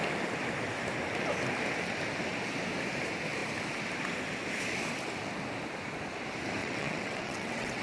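Steady rush of sea surf breaking on the shore, an even hiss with no distinct waves standing out.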